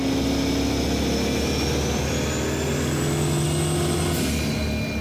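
Twin-turbo Dodge Dakota R/T's 5.9-litre V8 driving at highway speed, through chambered Flowmaster-style mufflers: a loud, steady engine drone with road noise. A thin high whistle climbs in pitch about two seconds in and changes again near the end.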